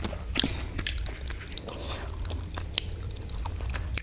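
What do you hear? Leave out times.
Close-miked eating of Indian flatbread (paratha and kachori) with potato curry.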